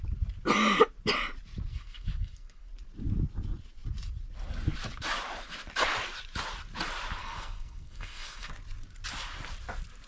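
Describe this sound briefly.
A trowel working wet cement mortar in a tub.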